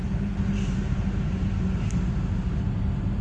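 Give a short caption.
Steady road and engine noise of a car driving along a highway, heard from inside the cabin, with a few faint clicks.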